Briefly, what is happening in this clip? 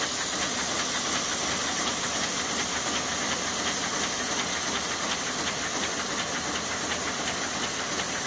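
Buhrs ITM BB700 envelope inserter running.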